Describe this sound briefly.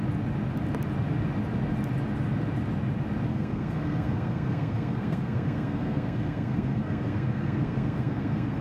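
Steady airliner cabin noise inside an Airbus A350 on approach: the Rolls-Royce Trent XWB turbofans and air rushing past the fuselage make a deep, even rumble with a faint steady whine above it.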